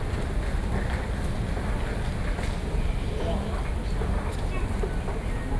Taipei, Taiwan - Walking in the MRT stations
Songshan District, MRT Songshan Airport Station, 松山機場